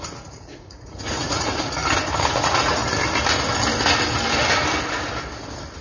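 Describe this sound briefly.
Homemade RC lawn mower chassis with wheel-hub electric motors: the motors whir in spurts as it drives and flexes on concrete.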